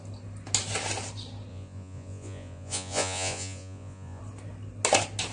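A metal spoon scooping salt and dropping it into a glass bowl of water to make pickling brine: short clinks and scrapes in three bunches about two seconds apart.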